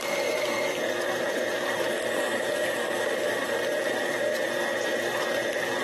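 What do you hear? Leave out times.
Stand mixer motor running steadily with its paddle beating choux paste while beaten eggs are added a little at a time.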